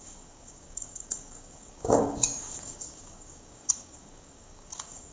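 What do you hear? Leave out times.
Scattered small clicks and short handling noises of hands working with satin ribbon and craft tools such as scissors.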